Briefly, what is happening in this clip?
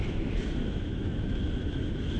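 Rushing air of a paraglider in flight buffeting the camera microphone: a loud, steady low rumble.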